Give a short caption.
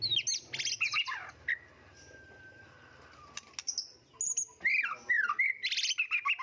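White-rumped shama (murai batu) singing.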